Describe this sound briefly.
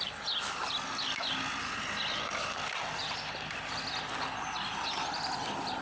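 Footsteps on dry grass, with a few sharp knocks, while small birds chirp repeatedly in the background.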